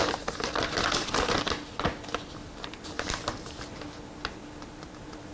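Paper leaflet being unfolded and handled: crinkling and rustling paper, busiest in the first two seconds, then a few sharp crackles that die away after about four and a half seconds.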